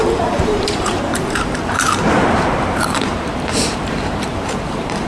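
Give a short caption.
Close-miked chewing and biting of fried chicken, with small scattered crunches and mouth clicks.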